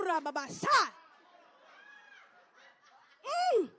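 A woman's excited wordless cries into a hand-held microphone: a loud rising-and-falling exclamation at the start and another near the end, with faint voices in the room between them.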